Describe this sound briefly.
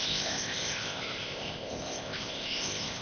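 Several electric 1/10-scale RC touring cars racing, their motors whining in high-pitched glides that rise and fall repeatedly as they accelerate and slow through the corners.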